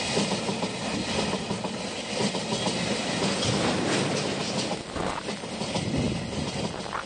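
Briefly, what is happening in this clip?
Freight train headed by two EF64 electric locomotives approaching and growing steadily louder.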